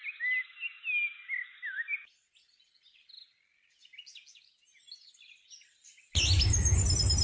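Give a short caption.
Many small birds chirping and twittering, in stretches that cut in and out abruptly.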